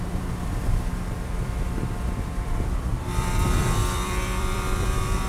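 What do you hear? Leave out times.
Onboard sound of a Spec Miata race car's four-cylinder engine over a constant low road and drivetrain drone.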